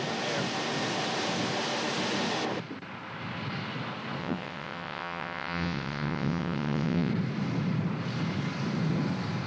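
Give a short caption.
A John Deere 8820 combine's diesel engine and threshing machinery running steadily close by during the harvest.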